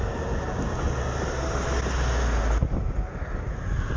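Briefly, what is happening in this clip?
Wind rushing over the microphone and road rumble from a Onewheel XR electric board rolling fast on asphalt, a steady loud noise that shifts abruptly a couple of times.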